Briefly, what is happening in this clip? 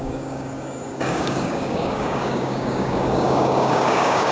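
Model jet turbine of a radio-controlled Mirage 2000 (30 kg thrust): a high whine that sags at taxi power.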